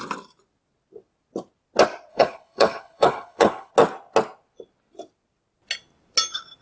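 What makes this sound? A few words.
hammer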